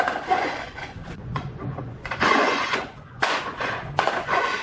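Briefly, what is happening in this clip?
A manual tile cutter working a large ceramic tile.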